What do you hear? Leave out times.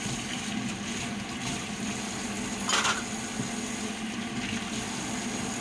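Kitchen tap water running steadily into a sink while vegetables are rinsed.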